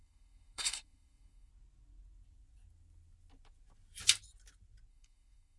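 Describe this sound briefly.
Handling noise on a workbench as a circuit board and hand tools are moved about.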